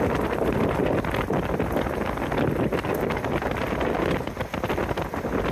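Wind rushing and buffeting over the microphone of a car driving along a gravel road, with tyre and road noise underneath.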